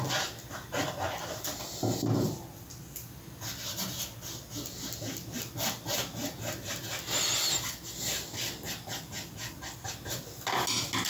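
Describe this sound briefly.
Small handling sounds of paper collage pieces and craft tools on a tabletop.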